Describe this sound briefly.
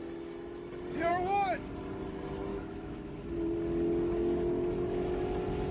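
Car engines at full throttle, heard from inside a chasing car. The pitch climbs in long pulls and drops briefly at each gear change.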